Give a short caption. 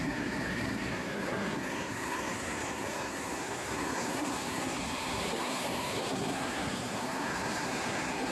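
City street traffic: buses and cars running and passing.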